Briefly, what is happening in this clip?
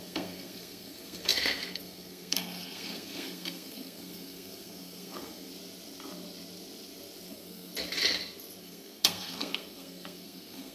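Pakoras deep-frying in mustard oil in a kadhai, a steady sizzle.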